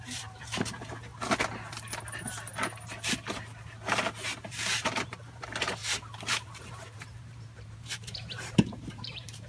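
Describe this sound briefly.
Hollow concrete blocks being lifted and shifted: a string of scrapes and knocks.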